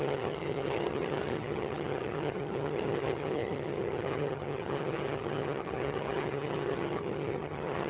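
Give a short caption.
Kawasaki R142A subway car running at speed, heard from inside the car: a steady rumbling hum with the wheels clicking over rail joints at uneven intervals.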